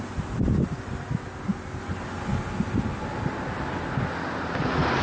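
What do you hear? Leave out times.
Wind buffeting the microphone.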